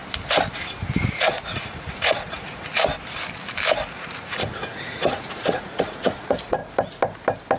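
Blade chopping on a wooden board: five heavy, evenly spaced strokes, then a quicker run of about ten lighter strokes that speeds up.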